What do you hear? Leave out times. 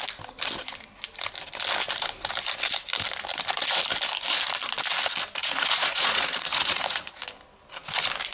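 Foil wrapper of a trading-card pack crinkling and tearing as it is ripped open and handled, in irregular bursts with a few short pauses.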